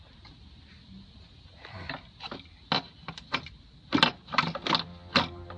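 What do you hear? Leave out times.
Irregular clicks and knocks of engine intake parts being handled and fitted by hand at a car's throttle body.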